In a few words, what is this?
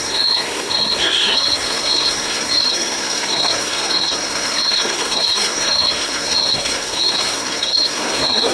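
cricket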